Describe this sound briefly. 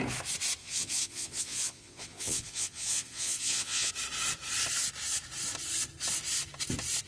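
Paper towel wiping painted sheet metal in a car footwell in quick back-and-forth rubbing strokes.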